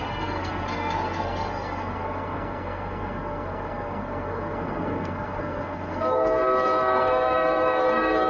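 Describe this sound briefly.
Railroad grade-crossing bell ringing rapidly over the rumble of a train.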